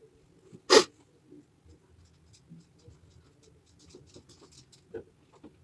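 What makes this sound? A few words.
handling noise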